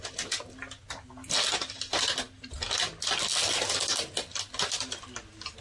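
Foil chip bag crinkling in irregular bursts as it is grabbed and moved across the table, mixed with close-miked chewing and mouth clicks.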